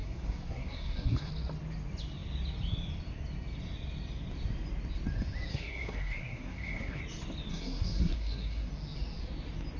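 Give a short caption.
Small birds chirping and calling in short, rapid phrases over a steady low outdoor rumble, with a few soft knocks.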